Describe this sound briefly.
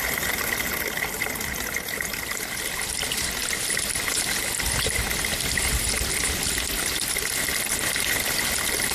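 Water from garden waterfalls splashing and trickling into ponds.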